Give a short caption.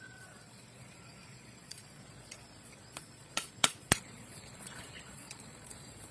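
Kitchen knife knocking on cooked mud crab claws on a wooden board to crack the shells: a few light taps.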